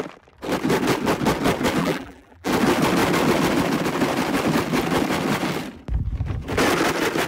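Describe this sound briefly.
Rocks rattling in a plastic laundry-detergent jug, shaken hard in rapid back-and-forth strokes.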